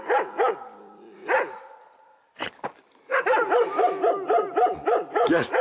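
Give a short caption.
Dogs barking: a few scattered barks.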